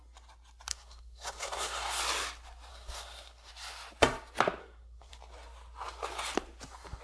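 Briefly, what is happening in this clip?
Foam pipe insulation scraping and rustling against a copper pipe as the pipe is fed into its slit, with small clicks and knocks of the pipe on a wooden tabletop.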